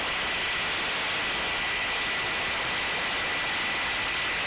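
Helicopter hovering, its turbine engine and rotor making a loud, steady rush of noise with a faint high whine, heard at the open cabin door.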